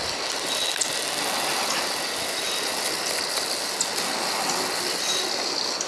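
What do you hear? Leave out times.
American robins giving short, high alarm calls at a perched great gray owl, over a steady high hiss of outdoor ambience, with a few sharp clicks scattered through.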